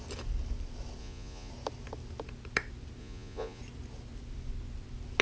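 Handling noise of a metal plate being worked onto a wooden block: scattered small clicks and scrapes as its pins are pushed at the drilled holes, with a couple of sharper knocks near the end.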